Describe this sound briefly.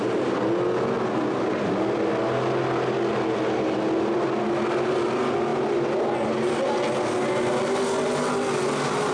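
Several Sport Mod dirt-track race cars running laps together on a dirt oval, their engines a loud continuous drone whose pitch rises and falls as they go through the turns and straights.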